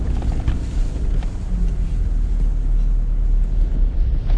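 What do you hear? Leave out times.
Off-road 4x4 driving along a dirt track: a steady low engine and tyre rumble with wind buffeting the microphone and a few light knocks from the rough surface.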